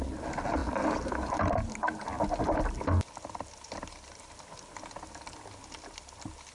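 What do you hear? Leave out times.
Underwater sound picked up by a camera mounted on an oleopneumatic speargun.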